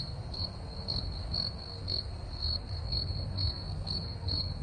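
Cricket chirping: a steady high trill that pulses about twice a second, over a low hum.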